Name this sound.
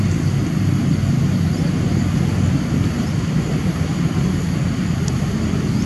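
ambience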